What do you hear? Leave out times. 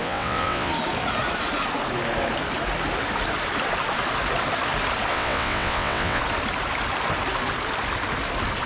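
Water of a small creek running steadily, an even rushing splash.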